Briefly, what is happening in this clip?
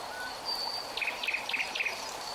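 A wren calling in five short bursts of rapid, repeated chattering notes. They sound over the steady rush of flowing river water, with a faint steady high whine behind them.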